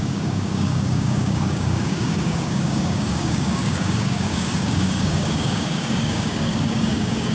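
A steady low engine rumble with a faint hiss on top, running throughout.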